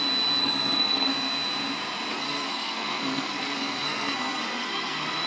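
iRobot Roomba 980 robot vacuum running on carpet: a steady hiss with a high whine as it drives onto its charging dock. Near the end the whine starts falling in pitch as the vacuum motor winds down on docking.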